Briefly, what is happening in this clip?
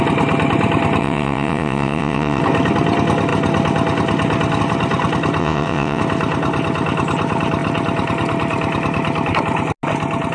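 Single-cylinder diesel engine of a two-wheel hand tractor running steadily while it works the mud of a flooded rice paddy.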